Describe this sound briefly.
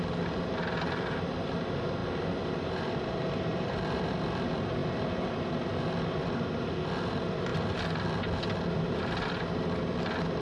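Vehicle driving along a paved road.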